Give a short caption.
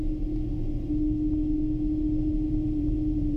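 Cabin noise of a Boeing 777-200 taxiing after landing.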